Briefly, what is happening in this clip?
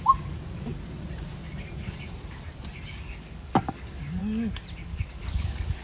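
Birds giving a few short, separate calls, one a brief rising chirp, over low outdoor background noise.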